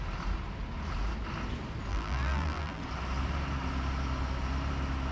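Bus diesel engine running under load as the bus edges around a hairpin bend, its low drone growing stronger about two seconds in as it pulls.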